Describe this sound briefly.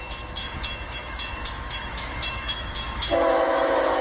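Diesel freight locomotive's multi-tone air horn at a grade crossing.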